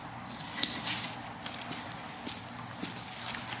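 Footsteps and handling noise, with one sharp knock about a second in.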